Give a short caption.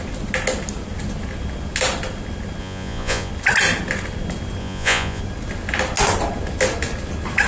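Caged white-eared bulbul calling: scattered short chirps and three longer harsh calls, with light clicks and taps around the cage.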